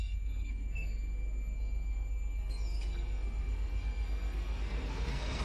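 A loud, pulsing low rumble with a few short bird chirps over it, swelling up near the end and then cutting off sharply.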